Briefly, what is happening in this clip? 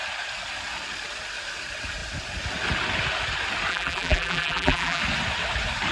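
Small waterfall pouring into a shallow stream pool.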